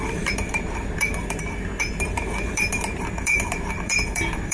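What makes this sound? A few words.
teaspoon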